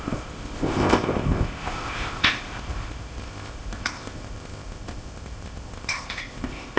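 Metal fork clicking and scraping against a clam half-shell: a few scattered clinks, the loudest near the end.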